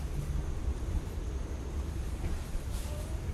San Sebastián, San José, Costa Rica - Adelante, doña Elizabeth (Antiguo Hipermás)
A taxi in the parking lot, waiting for instructions